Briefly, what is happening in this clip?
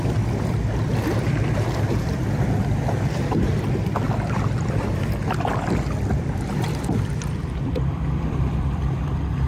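Water lapping and splashing around a plastic sit-on-top kayak as it is paddled, over a steady low rumble of wind on the microphone.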